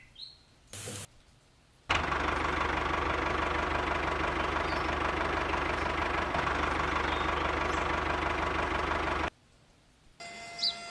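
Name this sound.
toy motor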